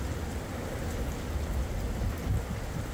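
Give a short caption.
Torrential rain pouring steadily onto a street and pavement, with a low, uneven rumble underneath.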